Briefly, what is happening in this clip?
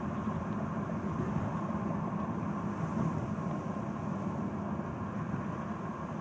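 Car cabin noise while driving.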